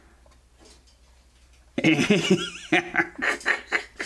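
A few faint ticks from a hand nut driver tightening screws, then, about two seconds in, a man's high, squeaky, wavering giggle-like vocalisation with no words.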